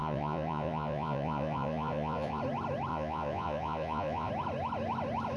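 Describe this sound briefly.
Emergency vehicle siren sounding continuously with a fast, even warble, over a steady low engine hum.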